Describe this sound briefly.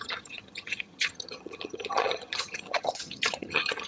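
Close-miked mouth sounds of eating sauce-coated noodles: wet slurps, smacks and chewing in a busy, irregular run of short clicks.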